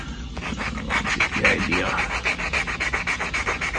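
Coarse 80-grit sandpaper rubbed by hand in rapid back-and-forth strokes over a molded-plastic steering wheel, scuffing its slick surface so the epoxy filler will bite. It starts softly, then settles into steady quick strokes.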